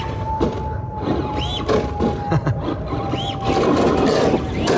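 Traxxas Bigfoot RC monster truck's brushed electric motor whining steadily as the truck is driven, with scattered knocks from the chassis and tyres and a rougher, louder stretch near the end.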